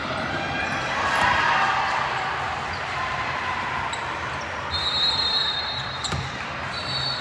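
Basketball being dribbled and bounced on a gym floor, with background voices. Two high, steady squeals come about four and a half and six and a half seconds in.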